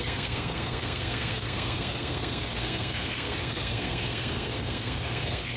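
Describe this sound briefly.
Steady hiss of background noise with a low hum underneath, even throughout with no distinct events.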